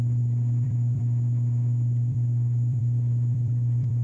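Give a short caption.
ATR 72-500's Pratt & Whitney PW127 turboprop and six-bladed propeller droning in the cabin during the climb after take-off: a loud, even low hum with a fainter tone an octave above, holding steady throughout.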